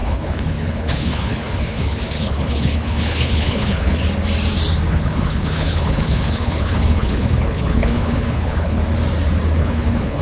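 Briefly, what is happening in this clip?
Traffic on a wet city street.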